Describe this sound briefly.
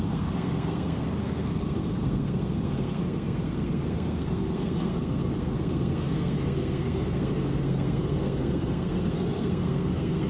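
Helicopter in flight heard from inside the cabin: a loud, steady drone of engine and rotor with a constant hum.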